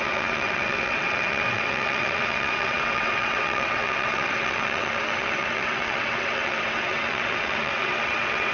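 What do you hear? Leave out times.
Monoprice MP Maker Pro Mk.1 3D printer running a print: its stepper motors whine in steady tones over the hum of its fans.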